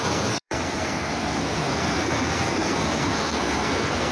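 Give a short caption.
Steady rush of water flowing over rocks.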